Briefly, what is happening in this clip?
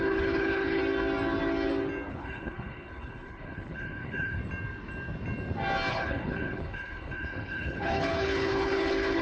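Canadian National freight locomotive's multi-tone air horn sounding a series of long blasts and one short blast as it approaches a grade crossing.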